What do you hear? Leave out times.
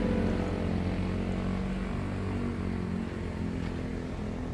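Motorcycle engine running while riding through deep floodwater, with water swishing around it.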